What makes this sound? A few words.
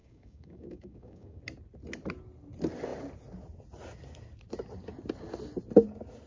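lawn mower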